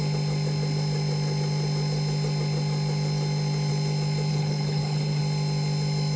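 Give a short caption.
Emco Unimat 3 mill running steadily.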